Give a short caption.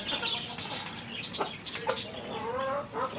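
Desi chickens, hens and roosters, clucking and calling in short bouts while feeding, with scattered short clicks between the calls.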